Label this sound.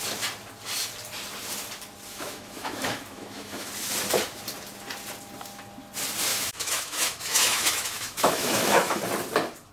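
installation work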